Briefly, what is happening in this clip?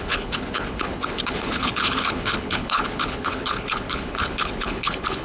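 Eggs being beaten by hand in a container.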